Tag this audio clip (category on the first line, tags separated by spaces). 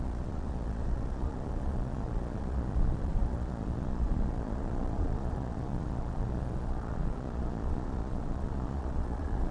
Soundscapes > Nature
alice-holt-forest data-to-sound Dendrophone field-recording modified-soundscape nature phenological-recording weather-data